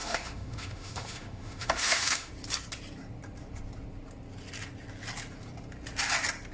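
Parchment baking cups rustling as they are handled and pulled from a stack, in two brief bursts: one about two seconds in and one near the end.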